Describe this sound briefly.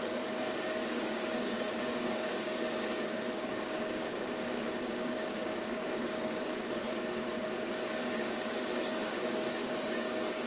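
Film projector running: a steady mechanical whir with a constant pitched hum.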